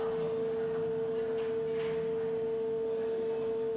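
Concrete flexural testing machine running under load with a steady, unchanging high-pitched hum as it bends a concrete beam.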